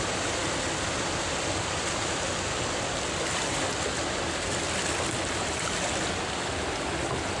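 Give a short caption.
River water pouring over a small weir: a steady, even rush.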